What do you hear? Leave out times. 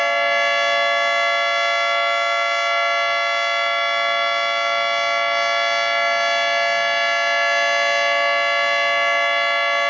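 Federal Signal 3T22 outdoor warning siren sounding its steady alert signal: a loud, unbroken chord of several tones holding one pitch without rising or falling. This is the alert tone of a routine monthly siren test.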